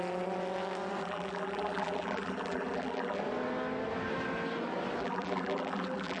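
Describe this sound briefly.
Super Mini Late Model race cars running at racing speed.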